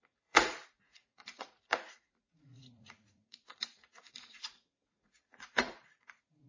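Hard clicks and clacks of steel sockets and tools being handled and knocked against the moulded plastic case of a pneumatic ratchet set, with two louder knocks about half a second in and near six seconds in.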